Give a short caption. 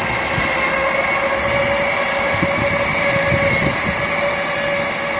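ČD Regionova diesel railcar pulling away, its engine and drive giving a steady whine of several pitched tones, with irregular low rumbles now and then.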